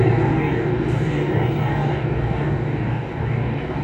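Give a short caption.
Metra diesel locomotive's engine working under heavy throttle as it pushes a commuter train away from the station, a steady low drone that fades steadily as the train recedes.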